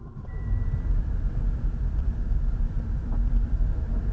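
A car driving, with a steady low engine and road rumble and one short high beep about half a second in.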